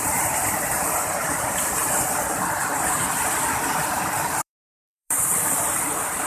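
Steady rush of cascading waterfalls, a dense even noise, broken by about half a second of total silence a little past halfway.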